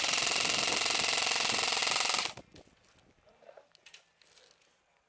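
Airsoft rifle firing one long full-auto burst of about two and a half seconds: a loud, fast mechanical rattle that stops abruptly.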